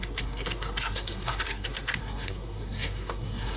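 Water splashing and dripping in quick, irregular patters over a steady low hum.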